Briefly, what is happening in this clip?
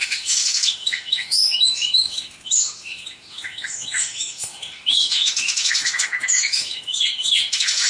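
A budgerigar and a Eurasian tree sparrow calling back and forth.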